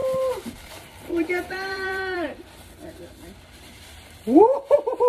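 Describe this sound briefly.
Excited wordless exclamations, drawn-out "ooh" and "aah" sounds from a woman's and a girl's voices.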